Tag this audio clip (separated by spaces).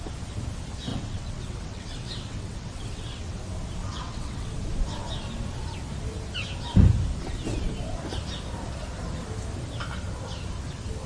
March field-recording Early-spring-UK blue-tit Mid-morning sparrows